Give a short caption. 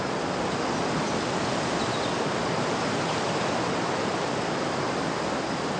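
Steady outdoor forest ambience: an even rushing hiss with no distinct events.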